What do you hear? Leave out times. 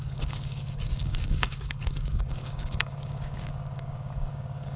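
Handling noise on a crashed FPV quadcopter's onboard camera as the drone is picked up and moved.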